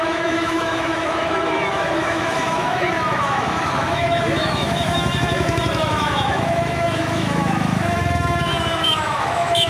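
A motorcade of cars and motorbikes passing, with sirens wailing over the engines and voices of onlookers. Engine noise swells as motorbikes pass close about seven and a half seconds in.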